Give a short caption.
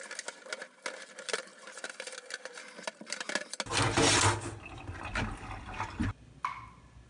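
Hot water running into a stainless steel sink while a brush scrubs a range hood's metal mesh grease filter.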